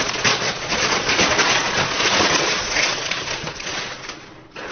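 Crinkling and rustling of packaging as a small fabric gift bag is pulled out of an advent calendar box, dying away about four seconds in.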